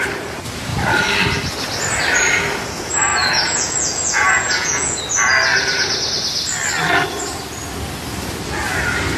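Red deer stags roaring again and again during the rut. There are about eight loud calls, each lasting roughly a second.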